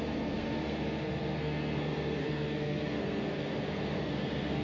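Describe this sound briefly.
John Deere 3046R compact tractor's three-cylinder diesel engine running under mowing load with its 72-inch deck cutting, heard from inside the cab.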